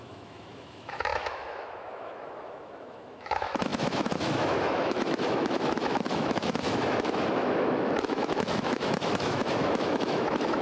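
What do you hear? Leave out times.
Fireworks display.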